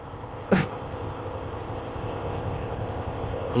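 Mitsubishi Outlander Sport's four-cylinder petrol engine idling steadily, heard from close by under the open bonnet, with the air conditioning running. A short sharp sound comes a little under a second in.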